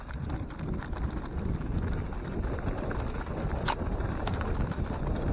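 Wind buffeting the microphone of a mountain bike's onboard camera as it rolls down a rocky trail, with tyres crunching over loose stones and the bike clattering. One sharp click about three and a half seconds in.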